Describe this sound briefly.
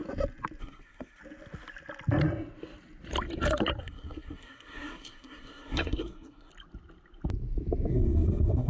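Underwater sound heard through a diver's camera: irregular clicks and knocks, gurgling, and a steady low hum.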